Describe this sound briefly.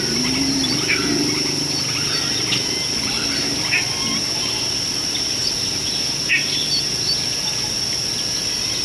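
Bush ambience.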